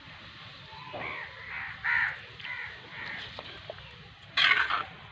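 A crow cawing, a run of about five caws in the first half, with a short loud clatter a little before the end.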